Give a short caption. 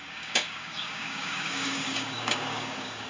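A few sharp knocks and clunks as a small pit bike is lifted and pushed into a minivan's cargo area.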